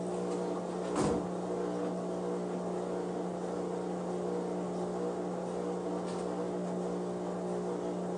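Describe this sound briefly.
Whirlpool front-load washing machine running with a steady hum.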